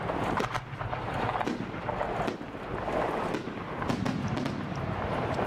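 Aerial fireworks shells bursting: a string of about nine sharp bangs, several close together a little after the four-second mark, over a steady rush of noise that grows through the second half.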